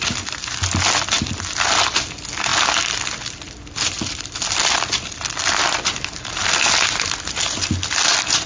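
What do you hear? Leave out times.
Crunchy slime packed with small round fimo slices being squeezed and pressed by hand.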